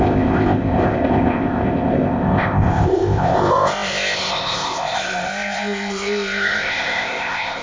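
A jet fighter flies over with a loud, rumbling rush. About three seconds in this gives way to a single-seater racing car's engine at high revs, its note climbing slowly as it approaches and dropping sharply as it passes near the end.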